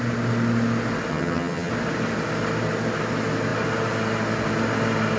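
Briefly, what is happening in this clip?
Countertop blender motor running steadily, pureeing thick butternut squash soup in its jug.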